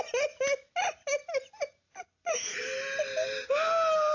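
A man laughing hard in quick, rapid bursts, then a long, drawn-out wail held through the second half.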